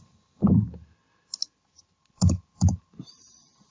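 A few separate computer keyboard keystrokes, with a louder pair about two and a half seconds in, followed by a faint hiss near the end.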